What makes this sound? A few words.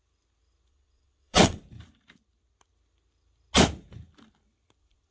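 rifle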